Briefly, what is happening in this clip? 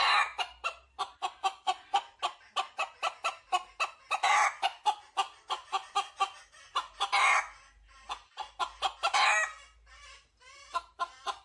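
Red junglefowl rooster calling: quick runs of sharp clucks and repeated crows, in phrases separated by short pauses.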